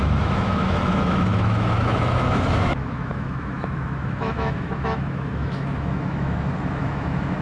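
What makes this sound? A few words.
truck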